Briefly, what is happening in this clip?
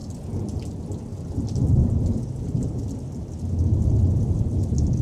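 Heavy rain falling, a steady hiss with fine droplet patter.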